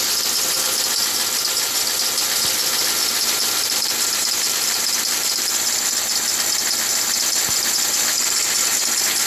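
Car engine idling with its flat alternator drive belt giving a steady high-pitched whistle. The noise comes from the belt itself, which the owner treats as a sign that it needs replacing.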